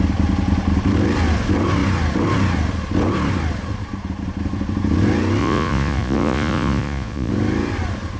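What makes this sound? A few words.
motorcycle exhaust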